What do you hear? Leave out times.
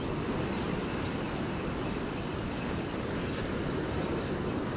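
Steady rush of breaking ocean surf with heavy wind rumble on the microphone.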